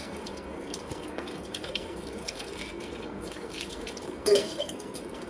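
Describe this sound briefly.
Tap water running onto and over a copper water pot (chombu) as it is rinsed by hand, a final rinse in plain water. Small metallic clinks and knocks come as the pot is turned.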